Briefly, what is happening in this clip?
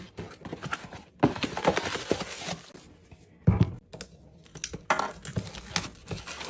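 Packaging being torn open and handled: a cardboard shipping box and the plastic-wrapped DVD box set, heard as several bursts of tearing and crinkling.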